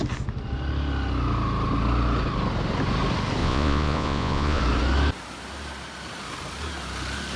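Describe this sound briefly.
Honda scooter's small engine running while it rides over a rough, rocky track.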